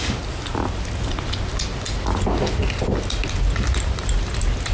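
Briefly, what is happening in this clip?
A kitten eating soft weaning food from a bowl, heard close up: quick, irregular wet chewing and smacking clicks.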